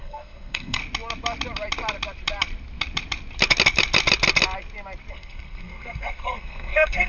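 Paintball markers firing: scattered shots, then a rapid string of about ten shots in just over a second near the middle, the loudest sound, from a Planet Eclipse Etek2 electro-pneumatic marker close by. Faint shouting voices lie under and between the shots.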